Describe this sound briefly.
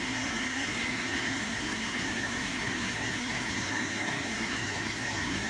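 CNC milling machine spindle running and an end mill cutting a pocket in an aluminium plate: a steady machining whine that changes abruptly a few times.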